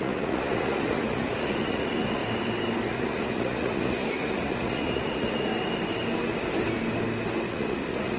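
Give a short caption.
R160 subway train running into the station and past the platform: loud, steady rumble and rattle of the cars on the rails, with brief high wheel squeals several times.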